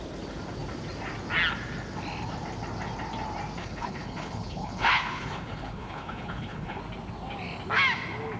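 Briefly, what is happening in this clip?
Waterbirds calling over a steady low hiss.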